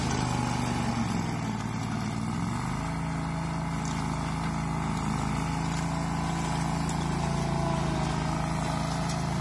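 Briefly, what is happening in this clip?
AS-Motor AS 830 Enduro ride-on brush mower's 14 hp engine running steadily under load while its blade mulches dense shrubs, the note dipping briefly a couple of times.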